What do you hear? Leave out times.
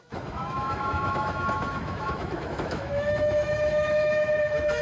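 A series of loud locomotive whistle blasts from the Romney, Hythe & Dymchurch Railway's 15-inch gauge steam locomotives, heard one after another.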